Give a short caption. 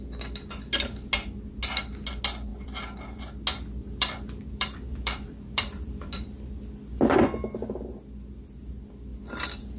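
Metal clutch parts and hand tools clinking and clattering in irregular, separate knocks as a Moto Guzzi clutch is taken apart.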